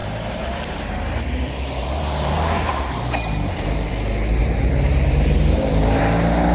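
A heavy logging truck's engine running close by, its note drifting in pitch and getting louder about halfway through.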